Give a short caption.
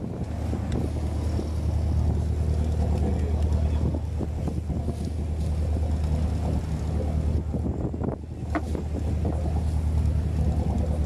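Fishing boat's engine running with a steady low drone, with wind on the microphone.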